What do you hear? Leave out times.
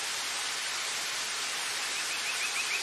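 Waterfall rushing steadily over rocks.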